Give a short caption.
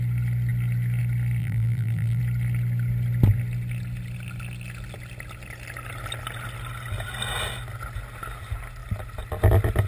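Underwater sound in a fish pond.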